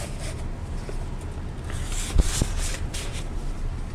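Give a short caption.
Cardboard and paper packaging rustling and scraping as it is handled.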